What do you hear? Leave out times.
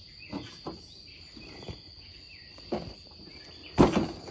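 Steady high insect drone in the woods, with scattered clunks and thumps as a Kawasaki Bayou 250 four-wheeler is rolled and tipped off a pickup's tailgate by hand, its engine off.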